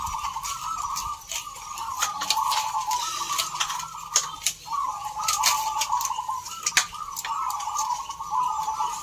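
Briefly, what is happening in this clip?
Zebra doves (perkutut) cooing, one short rolling phrase after another without a break, with sharp clicks scattered through.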